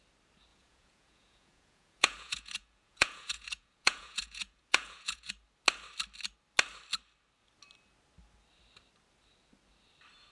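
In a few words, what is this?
shotgun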